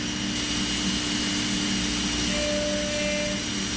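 Thermwood CNC router spindle running steadily with a loud, even whine and hum as a half-inch ball-nose bit takes a roughing pass through a wooden leg blank held on the rotary axis.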